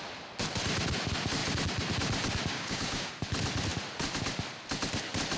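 Rapid gunfire from several M16-pattern rifles firing live rounds, shots overlapping in dense volleys that start under half a second in, ease off briefly around the middle and pick up again.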